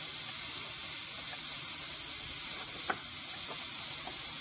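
Steady high-pitched hiss with one short click about three seconds in.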